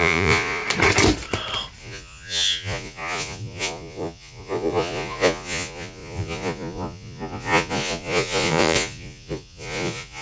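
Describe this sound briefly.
Scissors cutting through packing tape on a cardboard shipping box, with tape tearing and cardboard scraping and rustling in irregular sharp clicks and snips.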